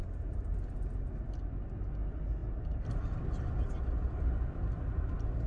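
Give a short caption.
Steady low rumble of a vehicle driving.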